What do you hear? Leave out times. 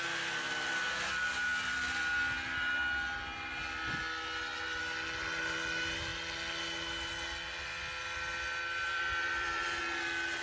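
Electric-powered large-scale Vario BO 105 model helicopter in flight.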